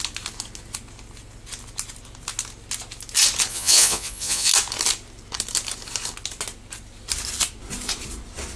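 Clear plastic wrap around a stack of baseball cards crinkling in the hands, then torn open with three loud rips about three to five seconds in, followed by quieter crinkling.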